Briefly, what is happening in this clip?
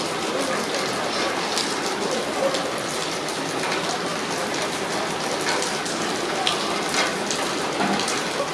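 Heavy rain falling steadily, an even hiss studded with many sharp ticks of individual drops striking nearby surfaces.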